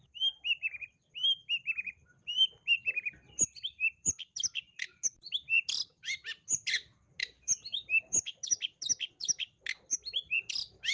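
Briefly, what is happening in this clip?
Long-tailed shrike (cendet) singing vigorously.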